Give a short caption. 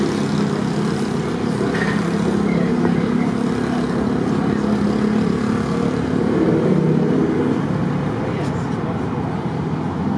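Street ambience: car traffic running along the road, with indistinct talking that never forms clear words.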